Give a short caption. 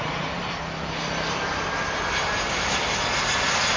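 Airbus A320 airliner's jet engines on final approach, low over the runway, a rushing roar with a high whine that grows louder as the aircraft passes close.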